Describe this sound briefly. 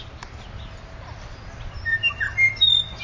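Several songbirds chirping and calling.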